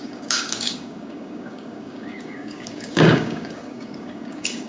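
Crab leg shells cracking and snapping as they are broken open and peeled by hand: a few quick sharp cracks about half a second in, a single louder crack or knock about three seconds in, and one more small click near the end.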